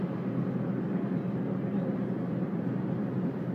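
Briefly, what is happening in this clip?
Steady background noise of a shop, an even hum with no distinct events.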